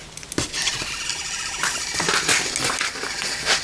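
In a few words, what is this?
fishing reel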